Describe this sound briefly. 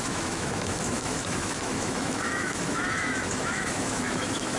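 Steam locomotive Duchess of Hamilton, an LMS Princess Coronation class 4-6-2, working its train: a steady rush of steam and exhaust.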